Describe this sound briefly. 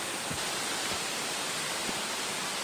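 Steady rush of a headwater stream running over rocks, with a few faint knocks.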